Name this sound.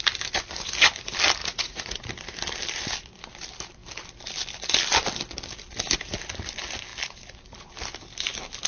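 card pack wrapper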